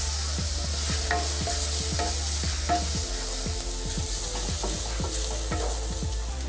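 Minced garlic sizzling in a little hot oil in a nonstick wok, with a wooden spatula stirring it and scraping against the pan in many short strokes.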